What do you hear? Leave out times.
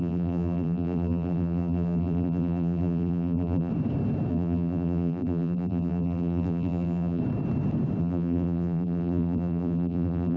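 Steady cabin noise inside an Airbus A350-900 in flight: a deep, even rush of airflow and Rolls-Royce Trent XWB engine noise, with a thin steady high whine on top.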